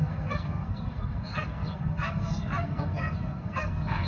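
A dog barking over and over in short, high yips, a little under two a second.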